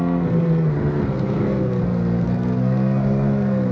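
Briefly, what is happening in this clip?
Yamaha YZF-R7's 689 cc parallel-twin engine under hard acceleration, heard from a camera mounted on the bike.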